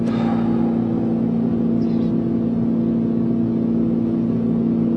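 A sports car's engine running at a steady speed, giving an even, unchanging hum.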